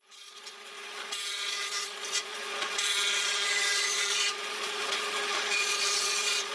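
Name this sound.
power tool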